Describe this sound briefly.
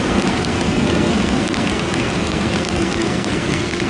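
Steady outdoor rain falling.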